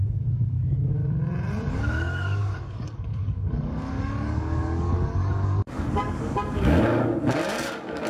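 Ford Mustang GT's 5.0 Coyote V8 running through long-tube headers, a catted X-pipe, a resonator delete and a Magnaflow Street Series axle-back, accelerating hard. The revs climb, dip once for a gear change and climb again. About five and a half seconds in, the sound cuts abruptly to a louder, harsher stretch.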